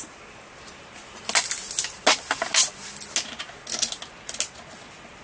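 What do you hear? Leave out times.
Metal clinks and knocks from handling an angle grinder, its guard, a steel bracket and a wrench on a wooden workbench: scattered sharp clicks in short clusters, with quiet stretches between.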